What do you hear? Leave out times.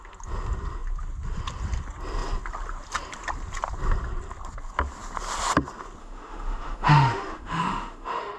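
Muddy water splashing and sloshing as a dirt bike is wrestled out of a deep water-filled rut, with the rider breathing hard.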